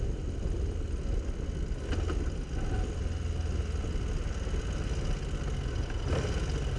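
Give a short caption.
Onboard sound of an open three-wheeled cyclecar being driven: the engine runs steadily under a dense rumble of wind on the microphone.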